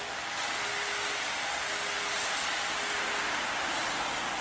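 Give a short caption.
Road traffic hissing along a wet road.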